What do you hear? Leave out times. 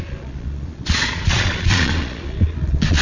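Black-powder gunfire.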